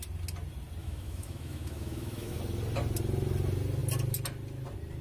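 Spanner and screwdriver clicking against the rocker arms and adjusting screws of a Mitsubishi 4D56 diesel as the valve clearance is set, with the engine stopped. Under the clicks runs a steady low engine drone that swells in the middle and eases off again.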